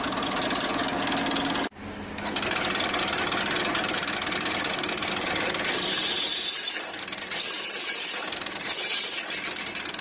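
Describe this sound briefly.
Drill press running, with a small twist bit boring a first hole through a steel flat bar.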